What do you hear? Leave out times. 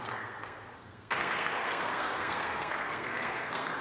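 Audience applauding, the clapping swelling suddenly and slowly dying down.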